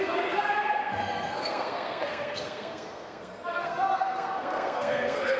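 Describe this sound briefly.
A handball bounced on a wooden sports-hall court.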